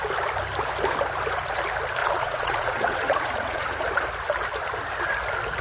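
Shallow rocky creek running over stones, a steady rush of water.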